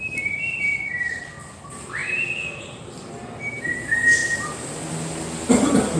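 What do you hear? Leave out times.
Whistling: short clear notes that step up and down in little phrases, with one quick upward glide, and two sharp knocks along the way.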